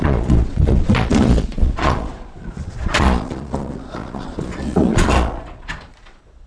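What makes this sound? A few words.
thuds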